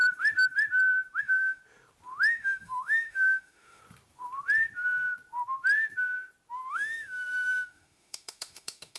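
A person whistling short calls over and over, in clusters of two to four. Each note glides quickly up and settles on a steady pitch. A quick run of sharp clicks follows near the end.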